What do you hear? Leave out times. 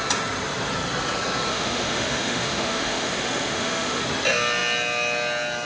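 AC Horn Bauer 322 nut roaster running with a steady rush of machinery noise and a faint steady whine.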